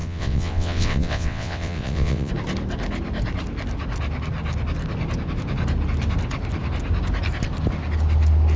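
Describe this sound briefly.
Corgi panting right at a collar-mounted action camera.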